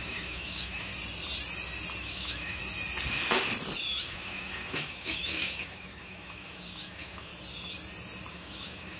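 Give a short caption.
Small toy RC helicopter's electric rotor motors running, a high whine that wavers up and down in pitch.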